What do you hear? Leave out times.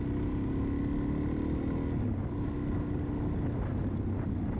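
Single-cylinder dual-sport motorcycle running at speed on a gravel road, heard from on board, its engine note climbing and dropping several times with throttle and gear changes, over a steady rush of wind and tyre noise.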